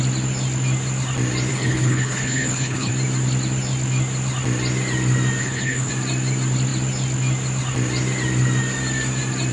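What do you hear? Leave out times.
Steady high cricket-like chirring over a low hum.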